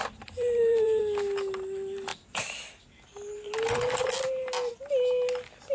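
A child humming a long engine-like drone for a toy garbage truck, the pitch sliding slowly down, breaking off briefly in the middle, then rising and holding steady. A few plastic clicks sound as the toy is handled.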